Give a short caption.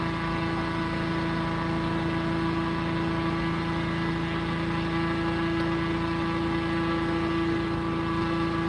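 Petrol-engined inflator fan of a hot air balloon running at a steady speed, a constant hum with an unchanging pitch, blowing cold air into the envelope during cold inflation.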